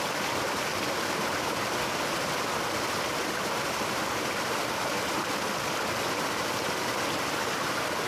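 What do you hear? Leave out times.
Small waterfall falling down a rock face onto boulders: a steady, even rush of water.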